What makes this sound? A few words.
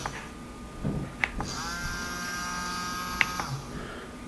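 robot arm motor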